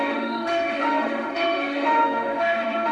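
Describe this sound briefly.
Swinging church bells of a four-bell parish peal ringing together in a continuous full peal, their strikes falling irregularly and overlapping over a sustained ringing hum.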